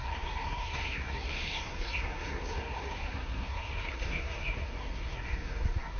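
Birds chirping in short bursts of a few quick calls, over a steady low rumble.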